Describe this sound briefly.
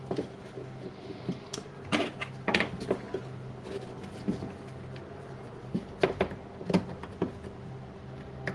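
Irregular clicks and knocks of a cordless impact wrench's plastic and metal parts being handled and fitted together by hand during reassembly, some in quick clusters, over a steady low hum.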